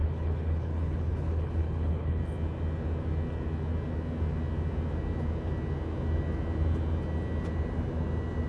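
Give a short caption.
Cabin noise of a jet airliner in flight, heard from a window seat: a steady low drone of engines and rushing air, with faint steady hums above it.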